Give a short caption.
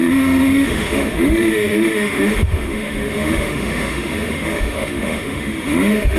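Dirt bike engine revving hard and dropping back again and again as the rider accelerates and shuts off around a motocross track, with occasional thumps.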